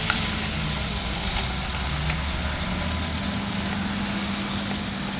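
1945 Ford 2N tractor's four-cylinder flathead engine running steadily as the tractor drives up the lane.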